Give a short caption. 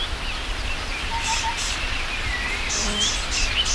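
Bush ambience: a chorus of birds chirping and trilling.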